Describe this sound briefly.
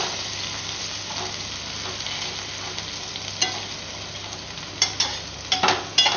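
Cubed potatoes sizzling steadily as they fry in oil in a steel pot.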